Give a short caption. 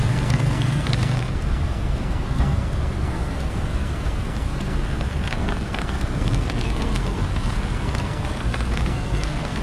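Rain-soaked city street: a steady wash of rain and tyres hissing on wet pavement over a low traffic rumble, with scattered raindrop ticks.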